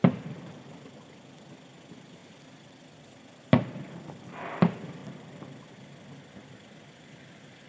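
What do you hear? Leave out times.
Aerial firework shells bursting at a distance: six sharp bangs at irregular intervals, two of them in quick pairs, each trailing off in an echo.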